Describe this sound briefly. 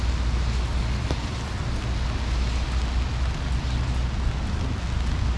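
Steady low rumble of road traffic on a rainy city street, with an even hiss over it.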